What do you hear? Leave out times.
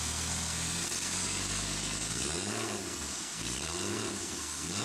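Porsche Boxster S (981) 3.4-litre flat-six revved repeatedly while standing still, through a Capristo valved aftermarket exhaust.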